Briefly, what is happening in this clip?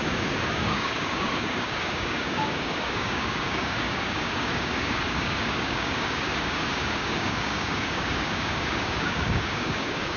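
Waterfall pouring over a rock ledge into a churning plunge pool: a steady rush of whitewater.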